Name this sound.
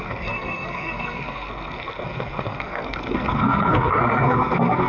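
scuba bubbles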